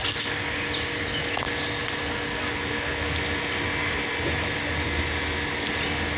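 Electric water pump motor running with a steady hum while water jets out of a hose, with two light clicks about two seconds in.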